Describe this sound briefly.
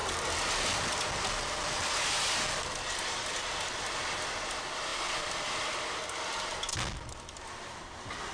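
Tornado winds and driving rain heard from behind a window pane.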